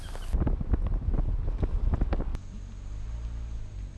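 Wind buffeting the microphone of a camera held out of a moving car's window, a loud, gusty low rumble. After about two and a half seconds it gives way to the steadier low hum of a car driving, heard from inside.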